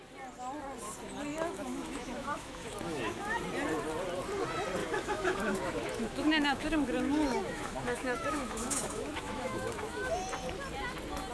Rīga, Latvia, walk in zoo
walk in zoo. sennheiser ambeo smart headset recording
Vidzeme, Latvija, 13 August 2022, ~15:00